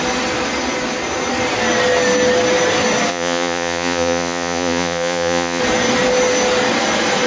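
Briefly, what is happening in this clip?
Upright carpet shampooer running steadily, a single tone whining above its suction noise.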